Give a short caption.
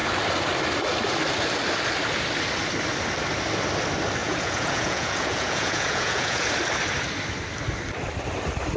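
Small waves washing up on a sandy shore with wind.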